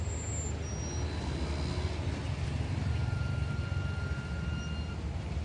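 Motorcycle and car engines running as vehicles move on and off a river ferry's loading ramp, over a steady low rumble.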